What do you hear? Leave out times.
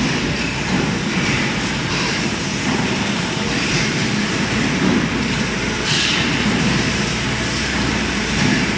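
Automated cable tray welding line running.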